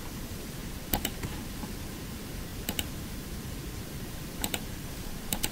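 Computer mouse buttons clicking: a few faint, sharp clicks a second or two apart, some in quick pairs, over a low steady room hiss.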